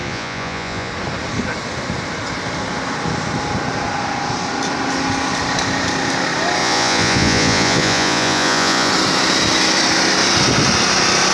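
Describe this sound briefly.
Rough traffic and road noise.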